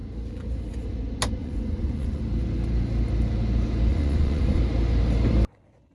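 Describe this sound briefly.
A low rumble, like a vehicle running nearby, growing steadily louder.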